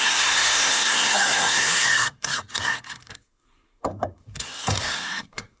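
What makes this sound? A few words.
cordless drill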